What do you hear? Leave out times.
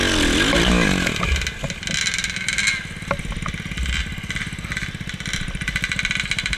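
Small off-road dirt bike engine revving.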